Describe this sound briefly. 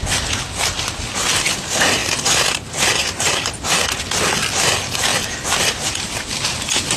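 A ferro rod being struck again and again over a tinder bundle of dry grass: repeated short, rasping scrapes of the striker along the rod, uneven in spacing, as someone tries to throw sparks into the tinder.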